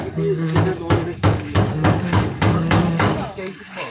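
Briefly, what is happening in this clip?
People's voices without clear words: a few drawn-out, steady-pitched calls.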